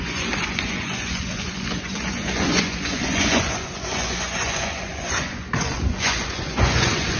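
Green painter's tape being peeled off a freshly painted wall: a quiet, uneven crackling rip, with a few sharper clicks in the second half.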